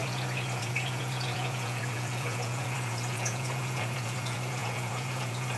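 Aquarium pump humming steadily, with water trickling and faint drips or bubbles ticking over it.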